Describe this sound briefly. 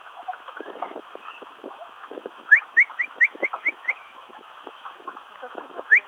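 A bird calling.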